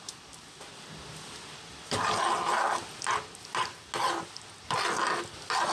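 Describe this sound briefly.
A spoon stirring and scraping thick cheese white sauce around a frying pan, in quick irregular strokes with two short pauses.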